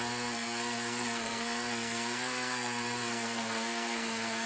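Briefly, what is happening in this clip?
Two-stroke chainsaw in a chainsaw mill running at full throttle, ripping a log lengthwise into a board. The pitch sags briefly a few times as the chain bogs in the cut.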